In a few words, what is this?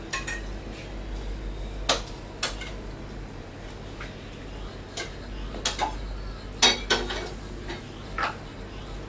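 toddler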